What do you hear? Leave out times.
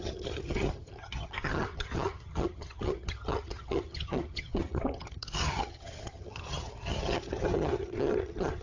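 Close-miked crunching of ice frozen with passion fruit, bitten and chewed. A dense run of crisp cracks continues throughout, with a few sharper bites standing out.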